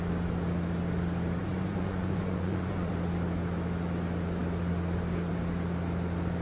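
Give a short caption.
Steady mechanical hum and hiss, like an electric fan running.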